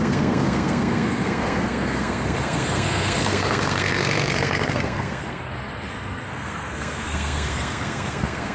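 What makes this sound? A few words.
traffic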